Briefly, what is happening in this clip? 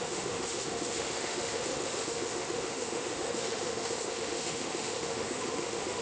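Pressure washer running steadily: a motor-driven pump humming under the hiss of the water jet hitting a motorbike.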